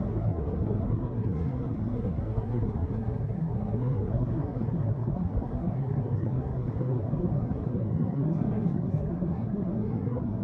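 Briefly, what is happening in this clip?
Hino QKG-LV234N3 city bus running, heard from on board: diesel engine and drivetrain noise, steady, with the engine note shifting up and down.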